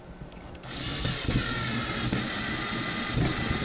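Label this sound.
cordless drill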